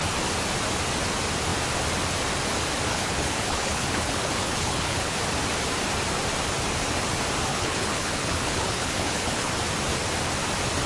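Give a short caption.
Steady, even hiss of pink noise that does not change in level or character: a noise bed of the kind laid under subliminal affirmation audio.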